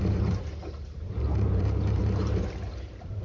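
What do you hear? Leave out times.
Samsung WA80H4000 top-loading washing machine agitating its load in the rinse cycle.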